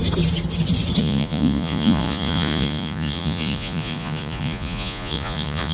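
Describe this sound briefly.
A machine running steadily with a low hum, with scattered light clicks and taps over it.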